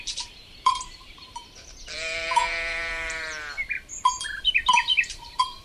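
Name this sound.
livestock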